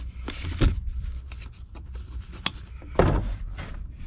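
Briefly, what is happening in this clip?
Packing-up handling sounds: metal cutlery clinking as pieces are slid into a fabric cutlery roll, fabric rustling as the roll is folded up, and scattered knocks of gear being handled.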